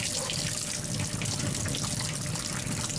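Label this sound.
washing machine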